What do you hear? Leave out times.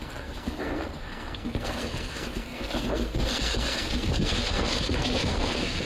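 Mountain bike riding along leaf-covered singletrack: tyres crunching through dry leaves and knocking over rocks, with the bike rattling.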